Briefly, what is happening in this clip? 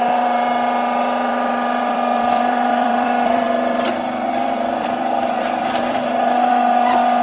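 Motor-driven hydraulic pump of a children's ride-on excavator humming steadily while its digging arm is worked.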